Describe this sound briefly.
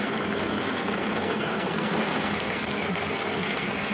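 Diesel engines of hydraulic crawler excavators running steadily, with a constant hum.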